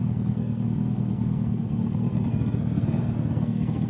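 Honda GB350's air-cooled single-cylinder engine running steadily at low revs, close to the rider's helmet microphone.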